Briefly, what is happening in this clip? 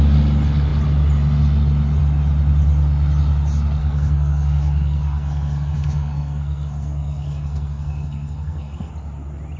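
Steady low hum of an idling engine, slowly fading.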